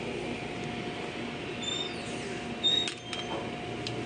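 Tunnel car wash machinery running: cloth wash brushes spinning and scrubbing along a car's side with water spray, over a steady motor hum. A couple of sharp knocks come about three seconds in.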